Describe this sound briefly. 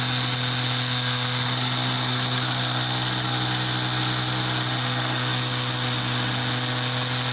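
Antique mechanical panda toy running.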